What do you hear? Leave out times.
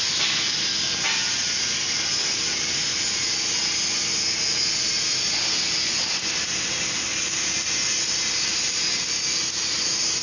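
Electric arc welding on a steel beam: a steady hiss with crackling.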